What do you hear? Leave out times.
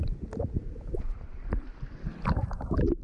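Water sloshing and rumbling against an underwater camera held just below the surface while snorkeling, with scattered crackles.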